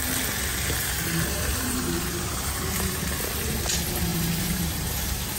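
Mozzarella slices sizzling faintly in a frying pan on a gas burner as the melted cheese browns into a crisp crust. One small click about four seconds in.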